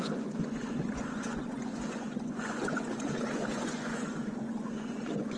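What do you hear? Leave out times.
Boat engine running at a steady speed, a constant hum under a wash of wind and water noise.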